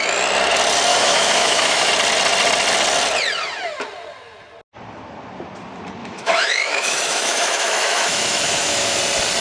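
Makita miter saw with a 10-inch abrasive metal cutoff wheel, starting with a rising whine, running steadily, then winding down about three and a half seconds in. It starts again with another rising whine about six seconds in and runs on, grinding through a steel table-saw fence rail.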